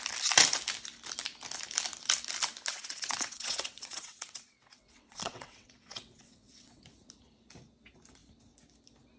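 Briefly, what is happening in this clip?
Foil Pokémon booster-pack wrapper being torn and crinkled by hand in irregular crackles.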